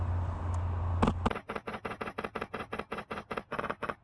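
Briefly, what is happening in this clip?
Airsoft rifle firing: a few single shots.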